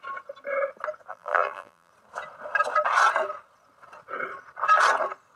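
Knife cutting through crisp pizza crust and scraping across the metal sadj griddle in several short scraping strokes. The two longest and loudest come in the second half.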